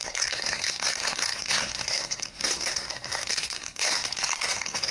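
A crinkly plastic snack packet being crumpled and worked at by hand in an effort to get it open: a dense run of crackling with sharper crackles, loudest about four seconds in.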